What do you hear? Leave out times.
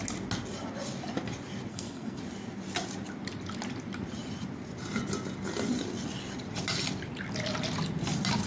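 Steel spoon stirring thick gram-flour and yogurt batter in a perforated stainless steel bowl: repeated light clicks and scrapes of spoon on steel, with a soft wet sloshing of the batter.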